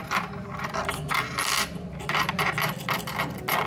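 Steel tremolo springs from an Ibanez Edge III tremolo kit being handled: irregular light metallic clinks as the springs knock together, mixed with the crinkle of the plastic zip bag they are pulled from.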